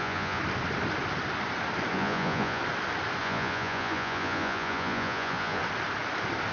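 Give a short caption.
Heavy rain falling steadily during a thunderstorm, with low rolls of thunder.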